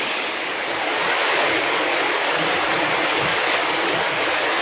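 Heavy rain pouring down, a loud, steady hiss of a downpour.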